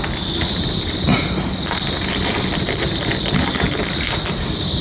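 Small clear plastic packet crinkling and crackling as it is pulled open by hand, mostly in a run of sharp crackles from about two seconds in that lasts a couple of seconds.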